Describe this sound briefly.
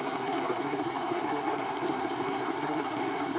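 Cine film projector running: a steady, even mechanical rattle of the film transport, with a constant hum beneath.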